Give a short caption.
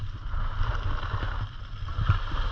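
Wind rushing over the microphone of a camera carried by a skier moving downhill: a loud, steady low rumble with a fainter hiss above it.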